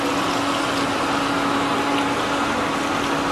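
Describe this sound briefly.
Pool circulation pump humming steadily on one low note, over the constant rush of water spilling over the swimming pool's edge.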